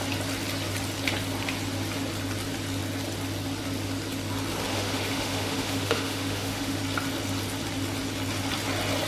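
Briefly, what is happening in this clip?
Patties of instant rice porridge bound with egg sizzling steadily in shallow oil over low heat, with a few light clicks and a steady low hum underneath.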